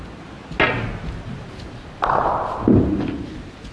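A snooker shot: the cue tip strikes the cue ball about a second in, then comes a sharper click with a short ring as ball strikes ball, and a duller knock follows just after it.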